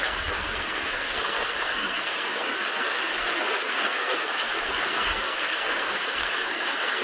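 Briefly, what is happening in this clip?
Fast, deep stream rushing steadily around someone wading across it against a strong current, with irregular low bumps underneath.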